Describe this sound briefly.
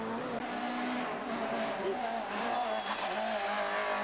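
Two-litre rally kit car engine at high revs as the car drives flat out along a tarmac stage.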